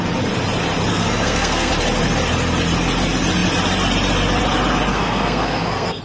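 Water poured from a stainless-steel kettle into the aluminium base of a moka pot: a steady, loud splashing stream that stops suddenly a little over five and a half seconds in. A vehicle engine runs steadily underneath.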